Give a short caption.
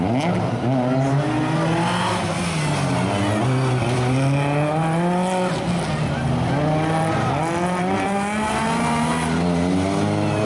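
Rally car engine revving up and down again and again.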